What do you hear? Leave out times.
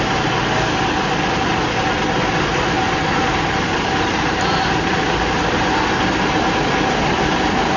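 Isuzu heavy truck's diesel engine running steadily with a held whine.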